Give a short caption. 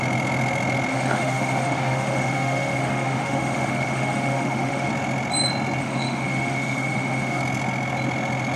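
Caterpillar D9 crawler bulldozer's diesel engine running steadily as the dozer drives along, with a steady high-pitched whine over the engine.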